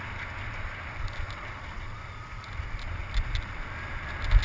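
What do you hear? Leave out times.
Mountain bike ridden fast over a dirt singletrack: wind buffets the microphone while the tyres run over the dirt and the bike rattles over bumps.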